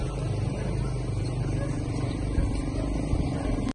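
A steady low rumble of outdoor background noise, cutting out for a moment near the end.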